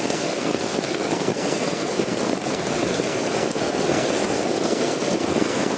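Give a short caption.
Heavy rain pouring onto a flooded street, a steady, dense rush of noise.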